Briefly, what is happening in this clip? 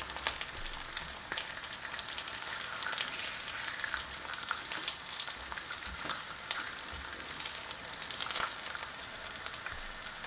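Bacon, black pudding and bread sizzling steadily in a De Buyer carbon steel frying pan, with a few sharp knocks as a wooden spatula and metal tongs touch the pan while the black pudding is turned.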